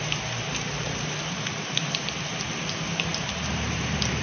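Hot oil sizzling in a frying pan of green chillies, garlic and curry leaves with chilli powder just added, with scattered small crackles and pops.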